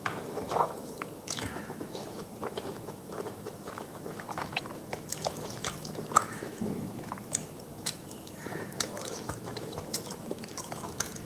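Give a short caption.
Close-miked chewing and wet mouth sounds of a person eating rice and pomfret fish curry by hand.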